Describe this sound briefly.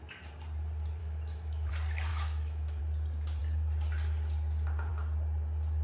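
Water splashing and dripping in a plastic bath basin as a baby macaque stirs and climbs out, in a few short splashes, over a steady low hum.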